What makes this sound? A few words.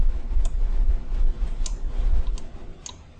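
mouse click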